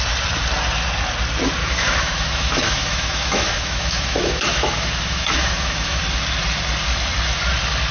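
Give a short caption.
Eel stir-fry sizzling in a metal wok.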